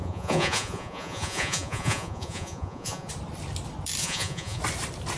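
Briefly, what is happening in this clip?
Knocking and scraping as a drain funnel and tools are handled.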